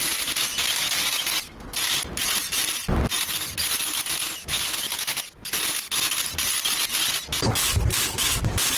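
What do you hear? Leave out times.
Electric tufting gun running in bursts with brief pauses between, punching yarn through the backing cloth on the frame.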